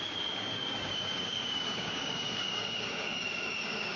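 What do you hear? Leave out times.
Boeing B-52H Stratofortress's eight TF33 turbofan engines growing loud as the bomber flies a low pass overhead. A high steady whine rides over the engine noise and falls in pitch as the aircraft goes by and climbs away.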